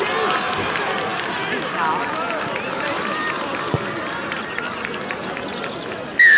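Spectators chatting on the touchline, a single sharp thud about three and a half seconds in as the conversion kick is struck, then one loud referee's whistle blast of about half a second near the end.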